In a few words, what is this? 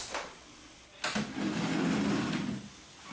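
door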